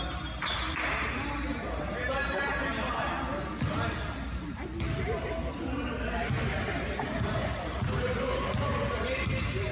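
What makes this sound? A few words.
basketball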